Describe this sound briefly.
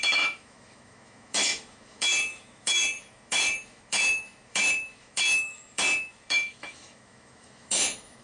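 Hand hammer forging hot round steel bar on an anvil, drawing out a taper.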